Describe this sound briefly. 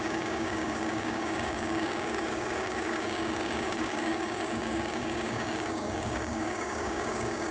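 Jeweler's soldering torch burning with a steady hiss while heating the piece until the solder flows.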